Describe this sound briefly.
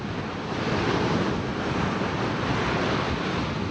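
Ocean surf breaking and washing up the beach, swelling and easing in waves, with wind on the microphone.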